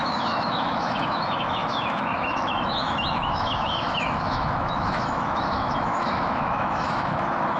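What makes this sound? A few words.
outdoor ambience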